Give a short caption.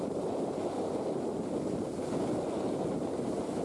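Steady wind buffeting the microphone aboard a ferry under way, over the low rush of the ferry moving through the water.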